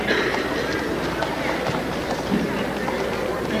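Indistinct voices of spectators and coaches in a gym, with scattered light steps of wrestling shoes on the mat.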